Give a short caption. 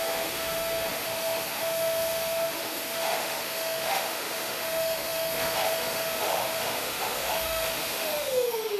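An electric appliance motor running steadily, a constant whine over a broad rushing noise with a few light knocks.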